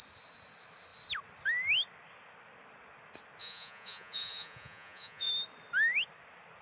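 Sheepdog handler's whistle commands to a working heading dog. It opens with a long, steady high whistle that drops sharply at its end, then a short rising whistle. A run of quick short pips follows, and another rising whistle comes near the end.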